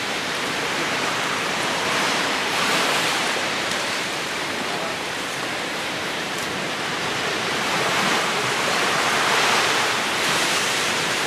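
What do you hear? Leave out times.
Steady rushing water noise picked up by a camera held underwater while snorkeling, swelling louder now and then as the water moves around it.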